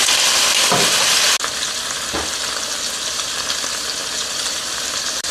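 Cubes of medium tofu sizzling and crackling in hot oil in a nonstick frying pan, just added. The sizzle drops suddenly to a quieter, steady hiss about one and a half seconds in.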